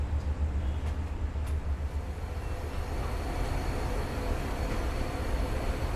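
A steady low rumble of shop machinery, joined about two and a half seconds in by a brighter hiss of deep-fryer oil as fries are lifted from it in a wire strainer.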